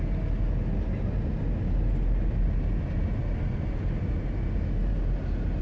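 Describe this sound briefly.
Village minibus driving along a snow-covered road, heard from inside the cabin: a steady low engine and tyre rumble.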